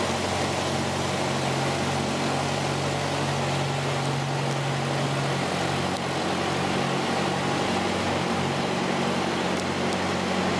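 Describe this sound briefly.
Small Massey-Harris farm tractor's engine running steadily while it tows a light aircraft on a tow bar.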